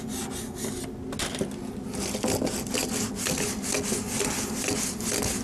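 Shadow puppets and their rods being handled behind the screen: light wooden-sounding knocks and taps, about two a second from a second in, over a faint steady hum.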